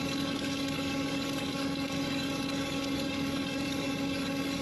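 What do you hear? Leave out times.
Arc welding on the steel plow of a locomotive.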